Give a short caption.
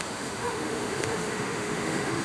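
Steady rain falling on a wet street and pavement, with scattered drop ticks.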